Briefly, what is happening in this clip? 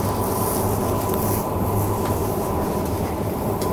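Supermarket background: a steady low hum with a thin, constant high tone, as from refrigerated display cases, plus a few faint clicks and rubbing from handling the phone.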